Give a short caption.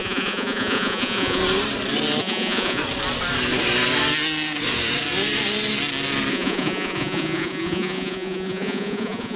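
Several small youth motocross bikes racing. Their engines rev up and down as they accelerate, shift and take the corners, and get louder as bikes pass close by.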